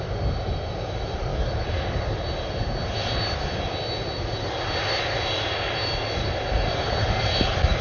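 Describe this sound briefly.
Jet engines of a Boeing 767-300ER (General Electric CF6-80C2 turbofans) running as the airliner taxis past.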